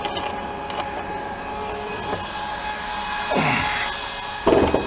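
Steady electric hum of small water pumps running to drain the pool, with a brief thump near the end.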